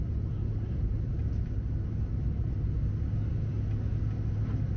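Cabin noise of a Bombardier CRJ1000 climbing just after takeoff: a steady low rumble from its rear-mounted turbofan engines at climb power and the rush of air past the fuselage, with a constant low hum underneath.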